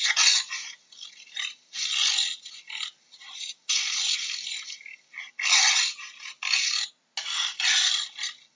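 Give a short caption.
Jaguar giving its sawing call.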